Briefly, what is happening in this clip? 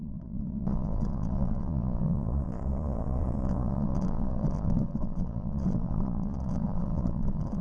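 Steady wind buffeting and trail rumble on a mountain bike rider's action camera during a dirt singletrack descent, with the bike's rattle over the rough ground.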